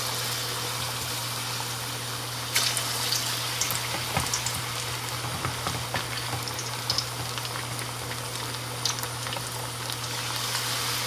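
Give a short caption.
A few sharp knocks and clatters of the tray and utensils while barbecue sauce is brushed onto the ribs.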